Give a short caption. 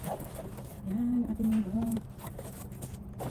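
A cardboard box being opened by hand: its packing tape is slit and peeled and the flaps pulled open, giving scattered scratches, clicks and rustles over a steady low hum.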